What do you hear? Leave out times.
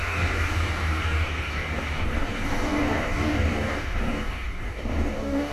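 KTM 200 XC-W two-stroke dirt bike engine being ridden, revving up and falling back again and again as the throttle opens and closes.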